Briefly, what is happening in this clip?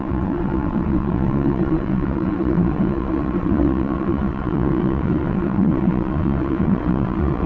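Nankai 1000 series electric train running, heard from inside the car: a steady rumble of the running gear, with a faint steady tone above it.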